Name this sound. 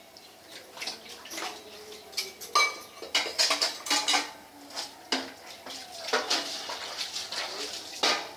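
clatter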